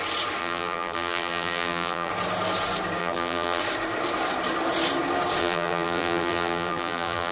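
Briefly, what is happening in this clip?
Willow cricket bat blade being shaped on a spinning drum sander: a steady machine whine under repeated rasping scrapes each time the wood is pressed to the abrasive drum.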